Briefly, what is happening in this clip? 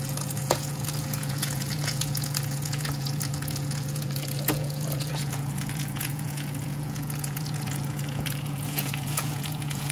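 Chicken pieces frying in a nonstick pan, sizzling steadily with fine crackling and a few sharp pops. A steady low hum runs underneath.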